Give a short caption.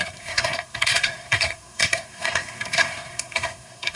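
Irregular clicks, taps and scrapes of small metal and plastic parts being handled as a camera-mount clamp is fitted and adjusted on a Panavise knuckle.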